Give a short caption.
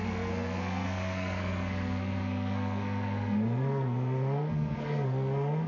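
Off-road 4x4 engines working in mud, over three clips.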